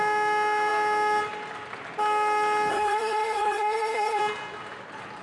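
A loud horn sounds two long, steady blasts of about two seconds each: the first is already sounding at the start and stops about one and a half seconds in, the second starts just under a second later and stops about four and a half seconds in.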